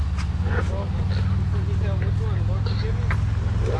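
A steady low rumble of vehicle noise, with faint voices talking in the background.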